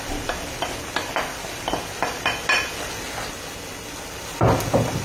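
Cooked millet being tipped from a plate into a pan of sauce and stirred in with a wooden spoon: a quick run of light clicks and knocks of plate and spoon against the pan, then a heavier thud about four seconds in, with faint sizzling under it.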